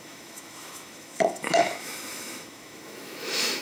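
Small handling sounds: two short clicks about a third of a second apart a little before halfway, then soft hissing noise that swells briefly near the end.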